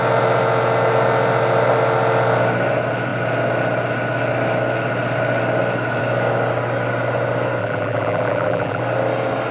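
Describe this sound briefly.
Precision Matthews PM-949TV vertical milling machine with its 3-horsepower variable-speed head running steadily, with a motor hum and whine. A 3-inch carbide-insert face mill takes a light cleanup cut across an aluminum block under power feed.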